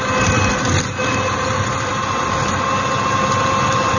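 Electric hand mixer running steadily, its beaters whisking egg yolks and sugar in a bowl: an even motor whine with a brief click about a second in.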